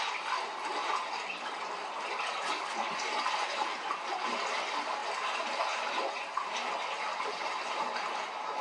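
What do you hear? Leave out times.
Steady rushing, bubbling water sound from a television playing an underwater fish video.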